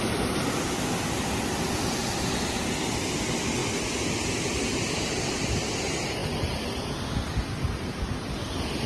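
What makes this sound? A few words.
waterfall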